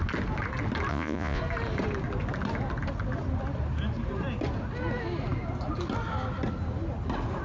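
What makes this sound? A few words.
tennis ball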